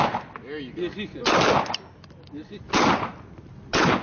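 Beretta M9 9 mm pistol firing four single shots, spaced about one to one and a half seconds apart, each a sharp crack with a brief echo trailing off.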